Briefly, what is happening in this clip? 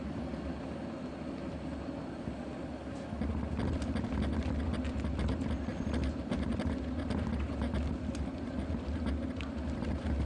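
Bicycle and action camera rattling and rumbling as they roll over paving stones, the jolts of the rough surface shaking the camera.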